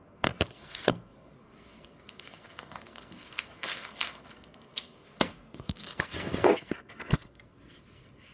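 Paper rustling and crinkling from a spiral notebook being handled and turned to a fresh blank page, with several sharp knocks and clicks from the camera being handled.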